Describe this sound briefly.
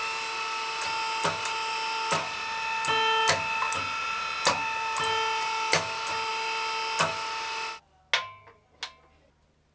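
Hydraulic forging press power unit starting with a click: its electric motor and pump run with a steady whine.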